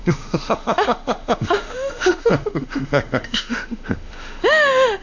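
Laughter: a run of short, quick chuckles, ending with one longer voiced sound that rises and falls in pitch near the end.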